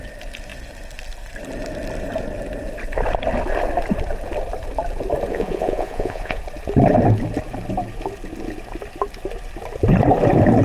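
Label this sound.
underwater water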